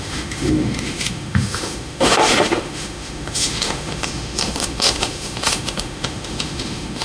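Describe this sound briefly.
Trading card pack wrapper torn open and the cards handled: scattered short tearing and crinkling sounds with soft taps and clicks as the stack is shuffled through.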